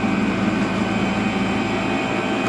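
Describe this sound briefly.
Electric stand mixer's meat-grinder attachment starting abruptly.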